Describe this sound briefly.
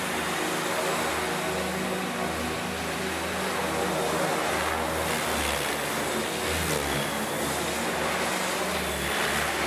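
Protos 500 electric RC helicopter's motor and rotors running, a steady hum with a whine while it hovers tail-down close to the floor.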